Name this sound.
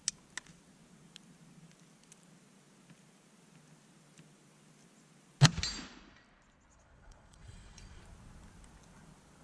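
muzzleloader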